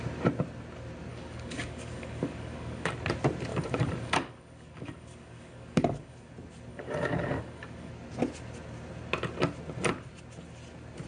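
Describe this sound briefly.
DeWalt 20V cordless driver spinning a 1/2-inch socket to run down and tighten the nuts on a bench vise's mounting bolts. It runs in spurts with short clicks and knocks between them.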